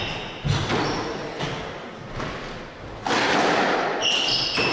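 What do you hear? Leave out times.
Squash rally.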